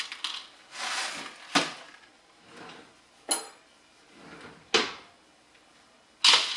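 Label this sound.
cereal pouring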